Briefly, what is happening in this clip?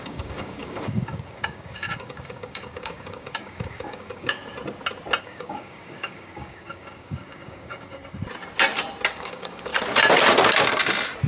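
Knocks, clicks, scrapes and rattles of a CRT television's plastic back cover and inner parts being handled as the set is taken apart.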